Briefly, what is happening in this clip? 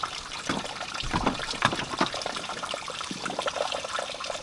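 Water pouring steadily from a bamboo pipe into a wooden trough and splashing as hands rinse greens in the stream.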